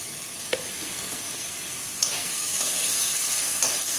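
Prawns frying in a spice paste in a kadai, sizzling steadily, with a metal spatula scraping and clacking against the pan. The stirring gets louder about two seconds in.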